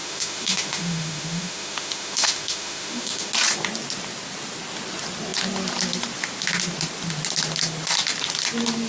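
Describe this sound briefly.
Foil wrapper of a Pokémon card booster pack crinkling and crackling in scattered short bouts as it is handled and worked at to tear it open.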